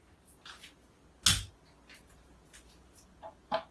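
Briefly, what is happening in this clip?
A few light clicks and knocks of handling.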